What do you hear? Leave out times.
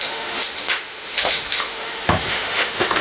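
Irregular light clicks and knocks of hands handling things on a board while a power adapter's cable is picked up, over a faint steady hiss.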